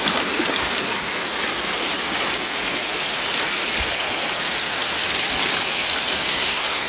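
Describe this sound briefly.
Steady splashing of water from stone fountain spouts pouring into a pond, an even hiss throughout.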